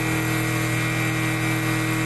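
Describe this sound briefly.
CNC wood lathe running, its cutters and spinning brush sanding wheel working a turning wooden spindle into a baluster shape: a steady motor hum over the continuous hiss of wood being cut and sanded.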